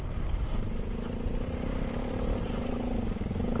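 KTM 390 Adventure's single-cylinder engine running at low speed with a steady hum over a low rumble as the motorcycle slows.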